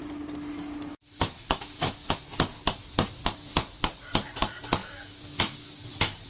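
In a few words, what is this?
forging hammer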